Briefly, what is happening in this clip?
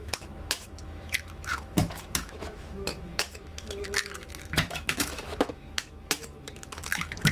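Kitchen egg handling.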